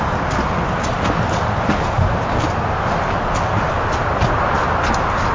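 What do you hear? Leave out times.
Footsteps on wooden boardwalk planks: light, irregular knocks and clicks over a steady background noise.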